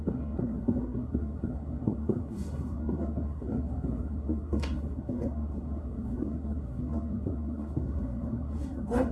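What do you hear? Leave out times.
Bell and Howell tactical pen writing on a paper envelope: light, irregular scratching and small taps of the pen tip, with a few sharper clicks, over a steady low hum.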